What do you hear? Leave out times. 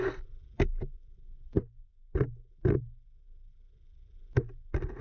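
Underwater sound heard through a submerged camera's housing.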